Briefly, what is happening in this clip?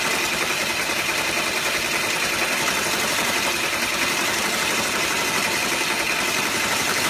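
Multi-needle embroidery machine stitching steadily through a terry towel, a fast, even run of needle strokes that does not change.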